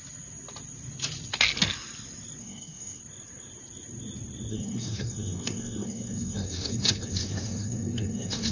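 Insects droning steadily at a high pitch, with a few faint clicks.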